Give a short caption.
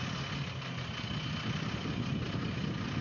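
Rába H14 military truck's diesel engine running at a steady idle.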